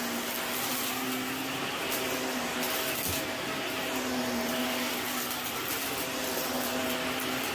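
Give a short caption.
Bagless upright vacuum cleaner running steadily over carpet and sucking up a sprinkled mix of small crunchy debris. The motor's hum wavers slightly, and a crackling hiss of debris going up the cleaner swells and fades in patches.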